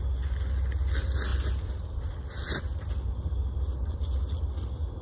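Nylon rope being pulled and wrapped around wooden ladder rungs, rustling against the wood and the dry leaves underneath, with a short sharp knock just before two and a half seconds in. The rustling eases off in the second half.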